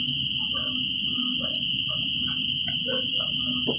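Steady high-pitched insect chirring, such as crickets, running evenly throughout, with faint soft scattered rubbing sounds beneath it.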